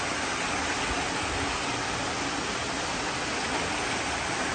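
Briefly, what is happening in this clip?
Small waterfall in an ornamental fountain pond, water falling over a rockery and splashing steadily into the pool.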